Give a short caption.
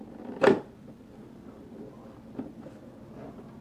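An action-figure box being handled in the hands.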